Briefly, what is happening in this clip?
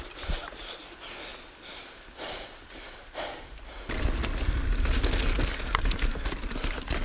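Mountain bike descending a dirt and rock trail, heard from a bike-mounted action camera.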